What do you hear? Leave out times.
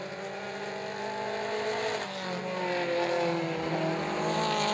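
Several four-cylinder mini stock race cars running hard on a dirt oval, their engines revving up and down through the turns in overlapping pitches.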